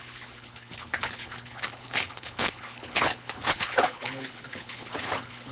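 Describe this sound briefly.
Wet slaps, knocks and splashes of cod being handled, cut and split on a wet wooden splitting table, in many short irregular strikes.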